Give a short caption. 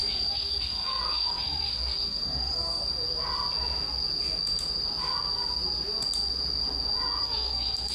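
Insects chirring: a steady high-pitched drone.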